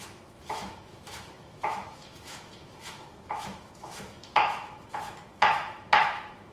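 Kitchen knife chopping kale leaves on a plastic cutting board: about a dozen sharp knocks, roughly two a second, the loudest near the middle, stopping a couple of seconds before the end.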